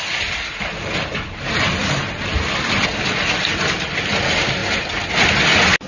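Rustling and handling noise, with a louder burst of rustling near the end.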